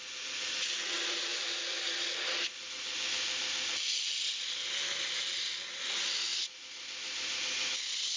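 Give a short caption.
Belt grinder running with a steady hum while a small Damascus steel handle fitting is ground against the belt by hand.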